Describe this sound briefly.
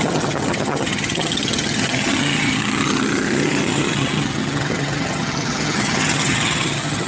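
Several motorcycles riding past one after another, the engine note swelling and fading as each bike goes by.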